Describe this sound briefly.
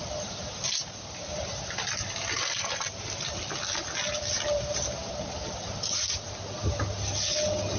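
Newspaper masking paper being pulled off and crumpled up.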